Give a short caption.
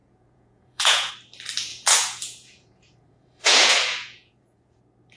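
Blue-and-gold macaw cracking and crunching a nut with its beak.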